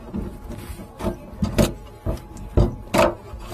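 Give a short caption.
Hands working the fittings and corrugated hose of an underfloor-heating distribution manifold: irregular clicks, knocks and rubbing.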